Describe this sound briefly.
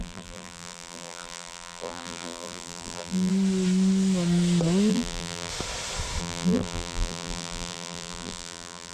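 Food sizzling as it fries in an oiled pan over a wood fire.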